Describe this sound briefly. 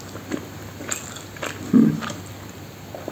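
A person eating with his fingers from a steel bowl: faint chewing and biting, with small clicks and crackles of fingers and mouth in the food.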